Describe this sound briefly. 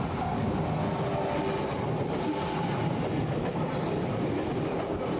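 JR Kyushu electric train running over the rails with clickety-clack and rumble, a little wheel squeal.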